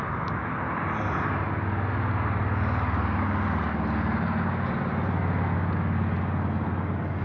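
A distant engine drone, swelling about one and a half seconds in and then holding steady.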